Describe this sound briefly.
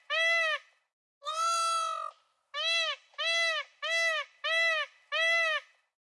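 Indian peafowl (peacock) calling: a long call.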